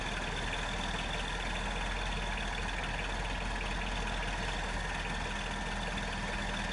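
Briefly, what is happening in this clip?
Heavy diesel engine of a log truck running steadily while it powers the truck's hydraulic knuckle-boom loader lifting logs onto the load.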